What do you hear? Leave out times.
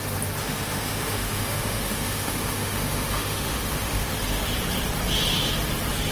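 Aquarium filter running steadily, with water bubbling and splashing at the surface over a constant low hum.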